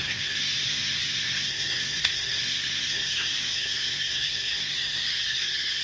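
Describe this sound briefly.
A steady, high chorus of insects buzzing without a break, with a few single sharp clicks scattered through it.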